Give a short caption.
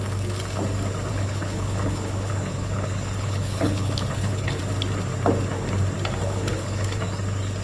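White cheese sauce bubbling and sizzling in a nonstick frying pan while a wooden spatula stirs and scrapes through it, with a few light knocks of the spatula against the pan. A steady low hum runs underneath.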